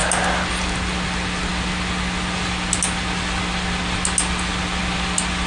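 Computer mouse clicking: quick pairs of clicks right at the start, about two and a half seconds in and again a second or so later, then a single click near the end. A faint steady hum runs underneath; otherwise near silence.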